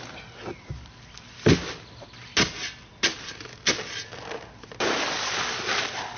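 A shovel blade chops into a bag of Quikrete concrete mix lying in a plastic mixing tub, four sharp hits over about two seconds. Then, from about four and a half seconds in, the dry mix pours out of the opened bag into the tub with a steady hiss.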